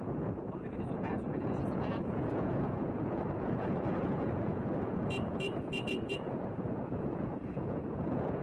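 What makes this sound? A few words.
vehicle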